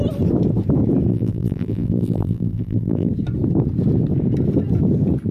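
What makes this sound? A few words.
voice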